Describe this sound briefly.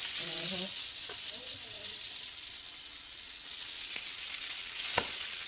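Sausage pieces sizzling in hot fat in a frying pan, a steady crackling hiss throughout.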